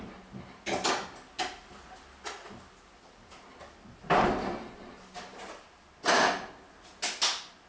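Irregular knocks and clatters of things being handled and moved about in a garage, with short quiet gaps between. The loudest two come about three and a half and five and a half seconds in.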